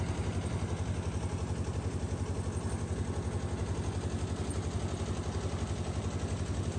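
An engine running steadily, with an even, rapid chugging pulse and a low hum.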